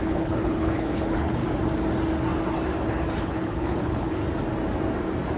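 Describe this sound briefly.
Steady machine hum: one constant low tone over a broad background rumble, with a few faint ticks.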